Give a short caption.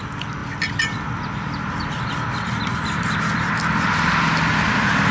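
A motor vehicle's engine and road noise, growing steadily louder as it approaches.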